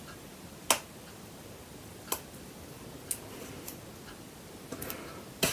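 A few faint, sharp clicks and ticks, a second or more apart, with a short cluster near the end: fingernails picking at the plastic shrink-wrap on a sealed deck of cards.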